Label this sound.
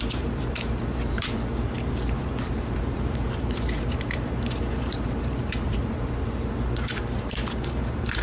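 plastic bag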